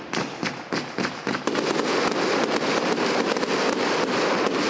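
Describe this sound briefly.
Fireworks display.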